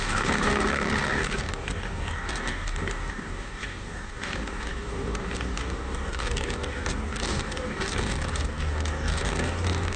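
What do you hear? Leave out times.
Steady low engine and road rumble of the vehicle carrying the dashcam, heard from inside its cab as it drives slowly in convoy.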